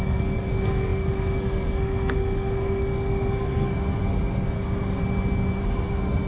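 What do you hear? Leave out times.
Steady rumble inside an airliner cabin.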